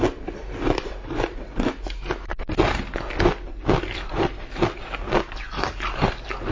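Close-miked crunching and chewing of hard ice chunks coated in matcha and milk powder: a rapid run of crisp crunches, several a second, with the loudest crunch about two and a half seconds in.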